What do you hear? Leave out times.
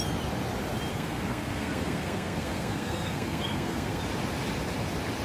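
Steady rushing hiss of breaking waves and churning whitewater in an artificial wave pool.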